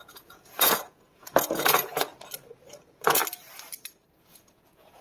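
A thick leather belt being fed through trouser belt loops, its metal buckle hardware clinking and rattling in three short bursts with leather rubbing between.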